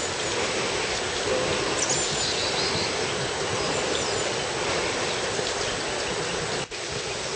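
Low, steady outdoor hiss of forest ambience, with a few faint, brief high chirps from a small bird about one and a half to two and a half seconds in, and a momentary dropout near the end.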